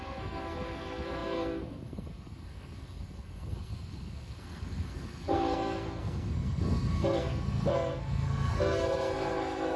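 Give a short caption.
Freight locomotive air horn sounding a multi-note chord in grade-crossing blasts.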